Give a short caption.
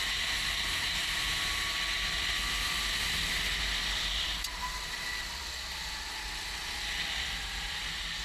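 Kart engine running hard, its pitch slowly rising and falling again and again as the kart accelerates and backs off, over a loud steady low rumble.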